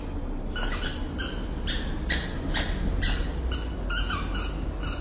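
A dog biting down again and again on a plush squeaky toy, squeezing out about a dozen short, high squeaks in an uneven rhythm that begin about half a second in.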